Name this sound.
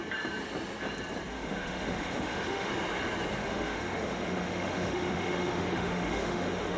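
commuter train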